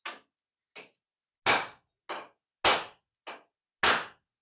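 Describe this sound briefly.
A hand hammer striking a chisel against concrete: about fifteen sharp blows with a slight metallic ring, some hard and some light.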